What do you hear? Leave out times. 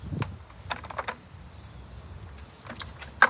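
Scattered light clicks and knocks of hands and parts being handled on a push mower's engine.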